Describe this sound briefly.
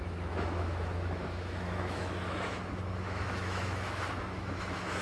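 Motorboat engine running steadily under way.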